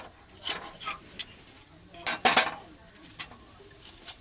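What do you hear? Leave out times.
Light clinks and knocks of a glass mug, china saucer, spoon and glass jar being handled.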